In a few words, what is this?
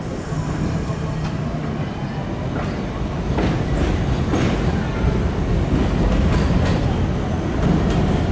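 subway train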